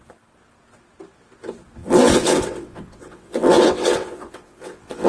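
Three slow pulls on the recoil starter rope, each about half a second, turning over the two-stroke engine of an International Harvester 3322 push mower without it firing: a compression check, and it feels decent.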